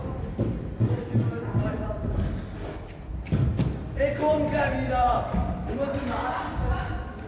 The facilities for young people in this park are pretty good. The skateboard hall has a complex maze of curving, sloping surfaces to woosh down and up. It's all in wood and the spaces underneath resonate loudly. Great fun at €2,00 per session.